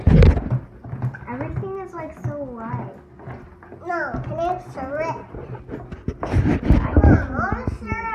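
Young children's high voices talking and babbling, with loud bumps about half a second in and again around seven seconds.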